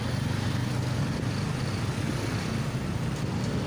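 Steady low hum of motor traffic and road noise heard from a bicycle riding along a busy town street.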